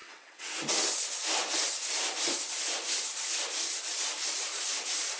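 Hand sanding block with 80-grit paper being pushed back and forth over body filler on a van door panel: a steady rasping scrape in about three strokes a second, starting about half a second in. A single knock at the very start.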